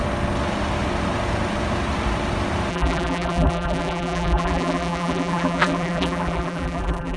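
Steady engine rumble with a droning hum, mixed with low wind buffeting on the microphone. Two sharp clicks come about five and a half seconds in.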